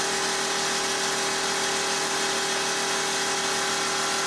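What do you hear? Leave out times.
A handheld die grinder with a small abrasive disc grinding and surface-cleaning the sheet-metal radiator core support.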